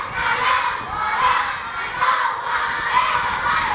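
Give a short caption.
A large crowd of schoolchildren shouting together, loud and sustained, in reply to the speaker's called-out salam greeting.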